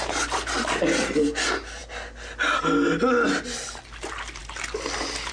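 A child's wordless vocal noises (pants, gasps and short strained cries, one held high) mixed with water sloshing in a foamy bathtub as a plush toy is pushed under the water.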